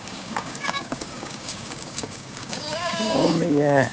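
A goat bleating: one long, wavering call in the last second and a half. It is preceded by a few light clicks about half a second to a second in.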